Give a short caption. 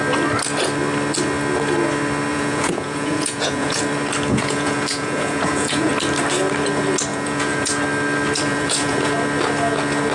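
A person eating close to the microphone: chewing and lip-smacking with many sharp, irregular wet clicks, over a steady electrical hum.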